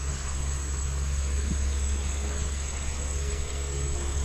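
Steady lakeside background: a constant high-pitched insect drone over a low, even rumble.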